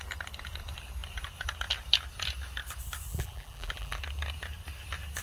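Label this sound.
spray paint can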